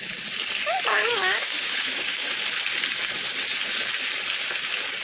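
Tilapia frying in hot oil in a pan, a steady sizzle.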